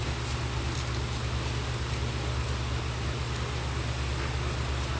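Steady low hum with an even hiss over it: the background noise of the arena broadcast, with no commentary and no distinct events.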